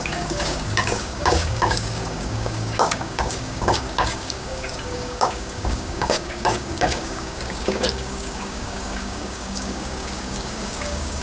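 Steady sizzle of pig's trotters deep-frying in oil, with a string of sharp, irregular clacks and knocks from about a second in until about eight seconds in, then only the sizzle.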